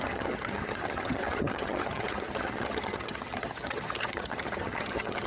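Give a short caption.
Folding bicycle tyres crunching over a gravel track, a steady crackle of small stones clicking and rattling.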